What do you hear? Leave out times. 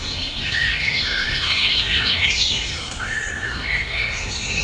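Woodland birdsong: several birds singing and calling at once, a dense, overlapping chorus of chirps and trills.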